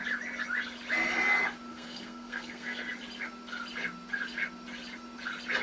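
Stepper motors of a home-built aluminium-frame CNC machine whining as they move the gantry while it draws. The whine jumps between a few steady pitches as the moves change speed and direction, over a steady low hum, with a couple of short louder rasps.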